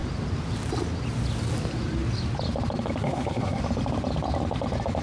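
Hookah water bubbling in a rapid run of gurgles as smoke is drawn through the hose, starting about halfway through.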